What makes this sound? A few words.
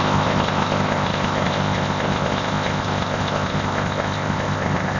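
truck engine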